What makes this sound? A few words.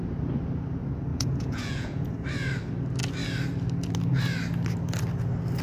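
crow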